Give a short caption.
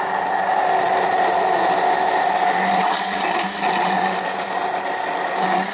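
Hand-held immersion blender running steadily with a constant motor whine, its blade churning an oil, mayonnaise and lemon dressing in a glass jug as it emulsifies into a thick, creamy sauce.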